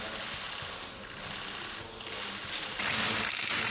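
Low room murmur, then about three seconds in a sudden, louder rapid clatter of many still-camera shutters firing in quick succession.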